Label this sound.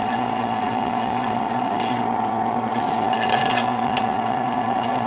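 drill press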